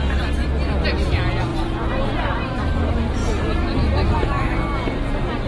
Matsu Pilgrimage Procession, Crowded crowd, Fireworks and firecrackers sound, Traditional temple fair